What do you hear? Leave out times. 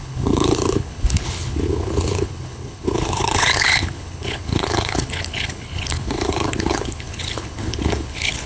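Maine coon cat purring, a faint low rumble that swells and eases in slow pulses.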